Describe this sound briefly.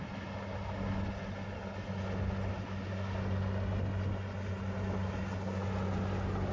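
Komatsu D53P crawler bulldozer's diesel engine running steadily with a deep hum.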